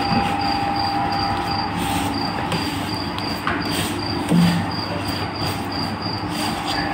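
A cricket chirping steadily, about three high chirps a second, over a faint steady hum, with one soft knock about four and a half seconds in.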